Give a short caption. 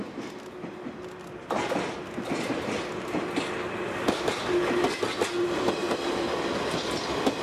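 A diesel locomotive moving a KiHa 47 diesel railcar passes close by at moderate speed.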